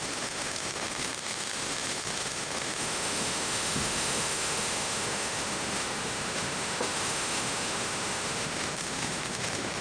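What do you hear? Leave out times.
Chopped onions and ground meat sizzling as they fry in a pot and are stirred with a wooden spatula.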